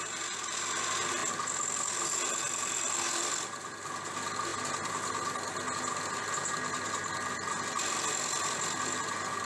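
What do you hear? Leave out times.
Pedestal drill press running with a small cutter in its chuck, cutting into the dogs of a gearbox gear: a steady, loud machining whine with a few short dips as the cut eases. The cut back-cuts the dogs, whose rounded leading edges were letting the gear slip out of engagement.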